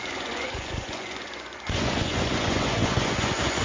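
Electric hammer drill boring into a plastered masonry wall, its motor running with a rapid hammering rattle. It gets louder and heavier about two seconds in.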